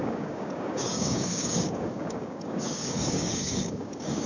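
Fishing reel winding in line under load in hissing spurts about a second long, three times with pauses between, as the angler pumps the rod while fighting a hooked yellowtail (mejiro). A steady low rumble runs underneath.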